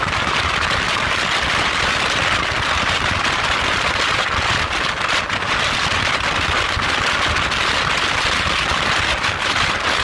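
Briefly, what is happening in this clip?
Wind rushing over the microphone of a motorcycle riding at highway speed. It is a steady, loud rushing noise with a rough, crackly texture.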